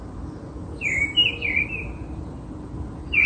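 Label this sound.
bird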